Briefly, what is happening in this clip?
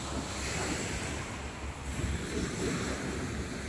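Sea waves washing onto a shingle beach, with wind buffeting the microphone.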